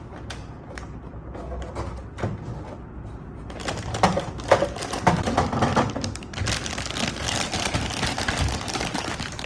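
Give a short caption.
Hands handling cardboard and hard plastic toy parts: scattered taps, knocks and clicks.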